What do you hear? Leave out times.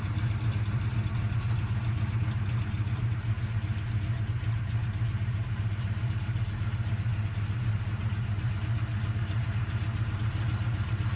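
1966 Chevrolet Impala's engine idling steadily, a constant low drone.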